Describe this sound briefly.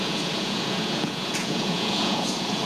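Steady car-interior road noise from a videotape of a drive, played over speakers, with a few faint ticks.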